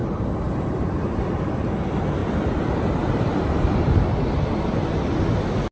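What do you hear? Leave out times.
Ocean surf washing onto a sandy beach.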